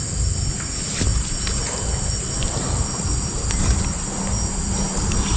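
Steady, high-pitched insect drone, with a few faint clicks scattered through it.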